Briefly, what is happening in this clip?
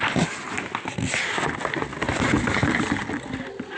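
Plastic wrapping and cardboard rustling and crinkling, with irregular scrapes and knocks, as a portable sauna steam generator is pulled out of its packing box.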